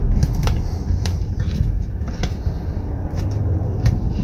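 Scattered light clicks and scuffs, irregular and about a dozen in all, as a Lexan window pane in its rubber gasket is pushed and worked by hand into a metal window frame, over a low steady hum.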